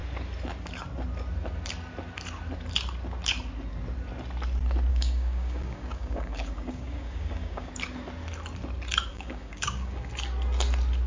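Close-miked chewing and biting of rice and mutton liver curry eaten by hand, with many sharp wet mouth clicks and crunches at irregular intervals. Under it a low rumble swells and fades twice.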